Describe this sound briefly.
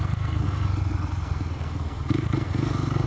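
Honda commuter motorcycle's single-cylinder engine running under way, heard from the rider's seat, its engine speed rising and falling several times as the bike slows and turns.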